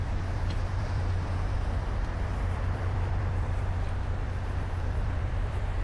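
Wind buffeting the phone's microphone, a steady low rumble, over the even hiss of small waves breaking on the beach.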